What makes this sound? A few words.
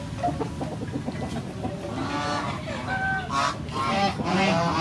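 poultry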